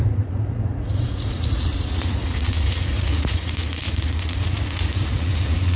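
Ghee sizzling and crackling on a hot tawa as it is spooned onto oat cookie dough. The sizzle starts about a second in, with a single sharp click about three seconds in.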